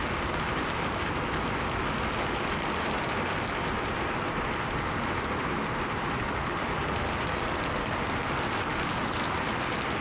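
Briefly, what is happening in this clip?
Heavy monsoon rain falling steadily.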